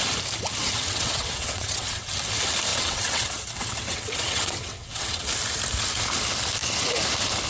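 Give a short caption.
Rustling and crackling of dry water hyacinth leaves as hands push through the plants, with water sloshing in the shallow muddy water beneath.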